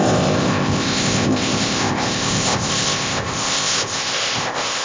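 Cloth rag rubbed over an oil-wet teak-veneer desktop in steady back-and-forth strokes, a little under two a second, wiping off the excess tung oil after it has soaked in.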